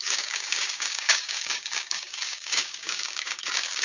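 Clear plastic packaging bag crinkling as it is handled, a continuous rustle with many sharp crackles, the loudest about a second in.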